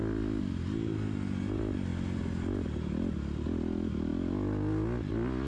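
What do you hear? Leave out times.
Honda CRF250 motocross bike's four-stroke single-cylinder engine under hard riding, its revs climbing and dropping back over and over with throttle and gear changes.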